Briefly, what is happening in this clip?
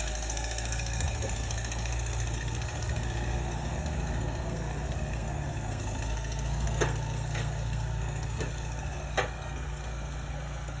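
Allis-Chalmers D17 tractor's four-cylinder engine running steadily while it works its front-end loader.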